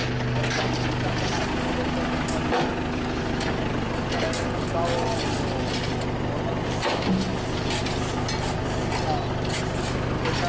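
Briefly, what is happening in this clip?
Tractor engine running steadily at road-repair works, with scattered knocks and clatter from the work going on around it.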